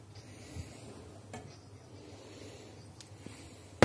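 Kitchen handling sounds: a few faint clicks over a low steady hum, then a sudden loud knock near the end as the glass oil bottle is handled at the pan on the hob.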